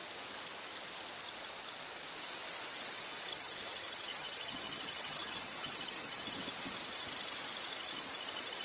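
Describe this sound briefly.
Crickets chirping in a steady, high-pitched trill.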